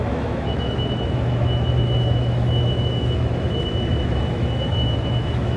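Steady background noise of a large exhibition hall with a low hum. A thin, high steady tone comes in about half a second in.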